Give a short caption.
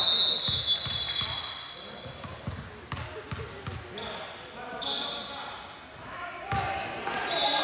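A basketball bouncing on a hardwood court during free throws, with people chatting in a large, echoing gym. Several high, steady squeals sound over it.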